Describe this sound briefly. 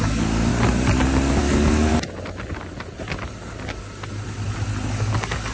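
Motorcycle engine accelerating.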